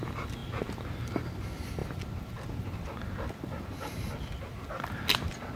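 Golden retriever panting softly, with a few faint clicks and a sharper tick about five seconds in.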